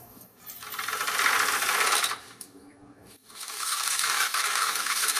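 Power drill enlarging a hole in a plastic crate: two bursts of drilling, the second starting about halfway through and running longer.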